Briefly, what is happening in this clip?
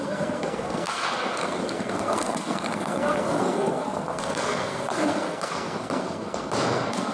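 Roller hockey play: sharp clacks and thuds of sticks, ball or puck and boards, scattered irregularly throughout, over a steady background of rink noise, with voices calling out now and then.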